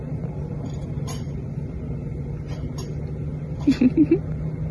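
A bear rummaging among campsite gear and dishes, with a few faint clinks, over a steady low hum. About four seconds in come three loud short sounds in quick succession.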